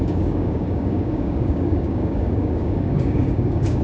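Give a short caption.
Bombardier Flexity Outlook streetcar running along its track, heard from inside the passenger cabin: a steady low rumble with light clicks and rattles now and then.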